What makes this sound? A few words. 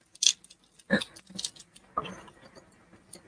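plastic container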